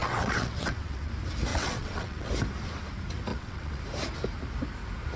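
Bedsheet fabric rustling as it is spread and smoothed over a mattress, with light handling knocks and one sharper knock about two and a half seconds in, over a steady low rumble.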